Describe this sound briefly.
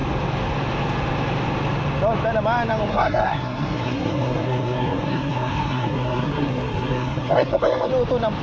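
Small motorcycle's engine running at a steady cruise while riding along a road, with wind and road noise.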